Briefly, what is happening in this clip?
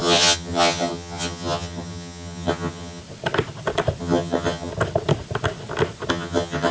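Precision screwdriver turning the small retaining screw that locks an M.2 NVMe SSD onto a PCIe adapter card: quick small clicks and scrapes of metal tool on screw and circuit board.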